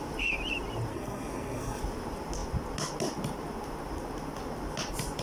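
A few sharp, isolated clicks in a quiet room: one just after the start, two close together about three seconds in, and two more near the end, with a brief faint squeak about half a second in.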